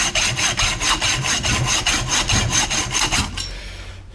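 Hacksaw sawing at the old rubber boot of a CV joint on a drive shaft, in quick, even back-and-forth strokes, several a second. The sawing stops about three and a half seconds in.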